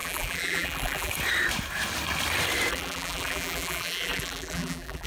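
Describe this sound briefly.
A person imitating a jet taking off with the mouth.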